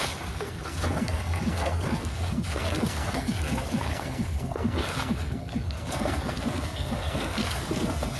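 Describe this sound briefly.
Wind blowing on the microphone, with water splashing and sloshing as legs wade through shallow water.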